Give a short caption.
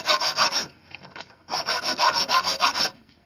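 Flat hand file rasping back and forth across the flattened tip of a steel nail held in pincers, shaping it into a drill bit point.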